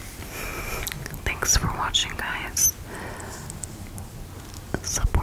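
A woman whispering close into the microphone, with a few sharp clicks and taps between the phrases; the loudest click comes near the end.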